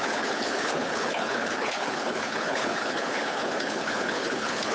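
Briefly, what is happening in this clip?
Steady hiss and splash of water spray along the hull of a skipjack pole-and-line fishing boat, with the boat's engine running underneath and scattered small knocks.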